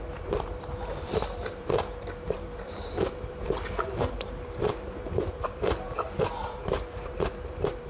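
Close-up chewing of a mouthful of rujak buah (fruit salad with peanut sauce) with the mouth closed, a wet click about twice a second. A faint steady hum runs underneath.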